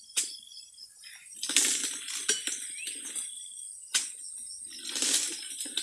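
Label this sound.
harvesting chisel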